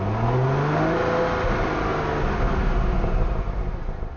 Sound effects > Vehicles
2019 Porsche Cayenne Slowly Revving
Recorded from the exhaust from the car, mixed with the recording from the engine.
automobile, car, Cayenne, engine, motor, porche, porsche, rev, revving, vehicle